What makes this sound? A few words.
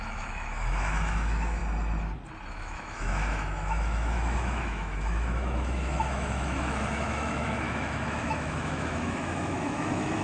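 truck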